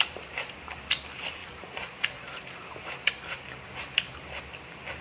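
A person chewing close to the microphone: wet mouth clicks and lip smacks at irregular intervals, about one sharp one a second.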